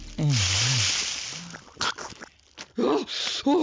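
Dry straw rustling and crunching under two men sprawled in it, with a man's low voice sounding over it. A few short clicks follow, then brief speech near the end.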